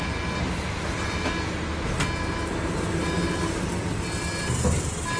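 Door-closing warning beeps of a Flexity tram, a short tone repeating about once a second over the low hum of the standing tram, ended near the end by the loud thud of the doors shutting.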